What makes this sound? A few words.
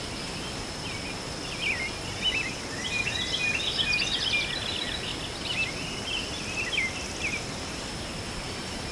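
birds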